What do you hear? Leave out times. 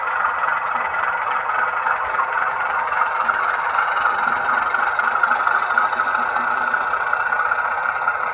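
Model railway diesel locomotive, a Dutch NS 2200-class model fitted with a six-cylinder Alco diesel sound, running steadily while shunting freight wagons. The engine sound from its small speaker is thin, with no bass, and comes with a light rattle and scrape of the wheels on the track.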